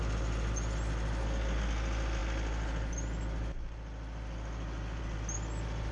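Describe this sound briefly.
Tractor engine driving a Jinma 8-inch PTO wood chipper, running steadily.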